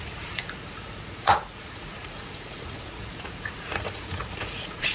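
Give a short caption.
Hand-handling sounds while topping banana slices with dark chocolate pieces.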